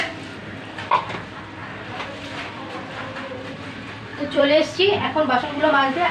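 Two sharp metallic clinks about a second apart near the start, the second with a brief ringing tone, like kitchenware knocking together; a woman starts talking near the end.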